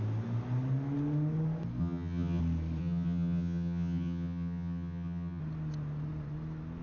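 Chevrolet Corvette C8 Z06's 5.5-litre flat-plane-crank V8 pulling while driven. Its pitch rises, drops abruptly about two seconds in, rises again, then holds roughly steady.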